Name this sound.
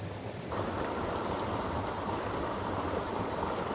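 stream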